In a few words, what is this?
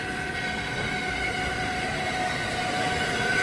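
steam train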